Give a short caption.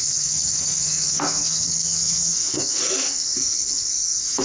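Steady high-pitched insect chorus throughout.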